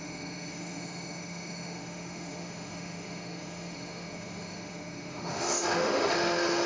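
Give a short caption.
Mechmate CNC router's spindle and endmill milling 10 mm S355MC steel plate. Loud cutting noise with a steady ringing tone comes in three bouts.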